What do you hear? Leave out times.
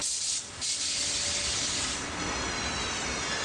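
Brightline passenger train passing on the tracks: a steady rumble of wheels on rail.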